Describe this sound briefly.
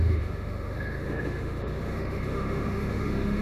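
Can-Am Outlander 570 ATV's V-twin engine running under way, its pitch rising and falling with the throttle.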